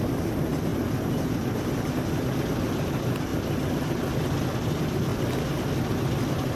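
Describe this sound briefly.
Steady running and road noise with a low hum.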